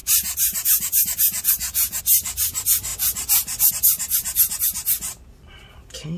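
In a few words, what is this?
toothbrush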